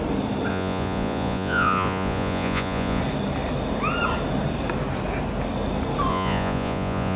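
Tiny kitten mewing: three or four short, high-pitched mews about two seconds apart, mostly falling in pitch.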